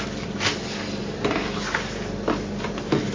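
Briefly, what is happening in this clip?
Soft scattered rustles and light ticks of thin yufka pastry sheets being lifted and laid out by hand on a wooden cutting board, over a faint steady hum.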